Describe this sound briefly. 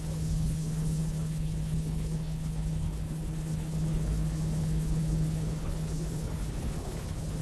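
Steady industrial machinery noise: a constant low hum with a hiss over it.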